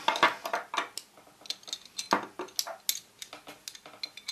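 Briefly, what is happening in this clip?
Cast metal pieces of a Hanayama Cast Marble puzzle clicking, clinking and scraping against each other as they are fitted together and turned by hand. Sharp single clicks alternate with denser stretches of rattling.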